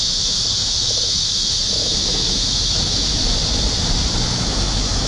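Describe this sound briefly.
Wind rumbling on the microphone during a slow ride, under a steady high-pitched hiss.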